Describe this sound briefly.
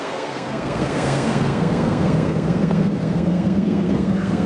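Surf and wind noise with the drone of boat engines running.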